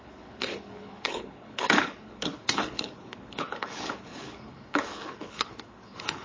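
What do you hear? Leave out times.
Small plastic toys and a plastic basket being handled and set down on a wooden tabletop: an irregular run of clicks and knocks with a few short rustles.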